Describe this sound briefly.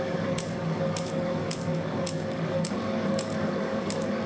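Electric pasta-making machine running with a steady hum.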